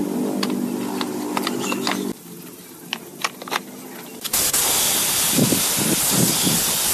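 Compressed-air spray gun hissing as it sprays finish onto bare wooden stools. This runs briefly at the start and again from about four and a half seconds in. In the quieter stretch between, there is a low steady hum and a handful of light clicks and knocks as the folding wooden stools are handled.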